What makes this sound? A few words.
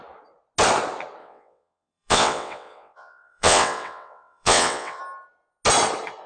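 pistol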